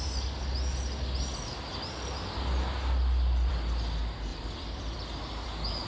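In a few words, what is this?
vehicle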